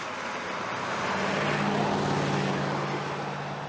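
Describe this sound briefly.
A vehicle passing on a wet road.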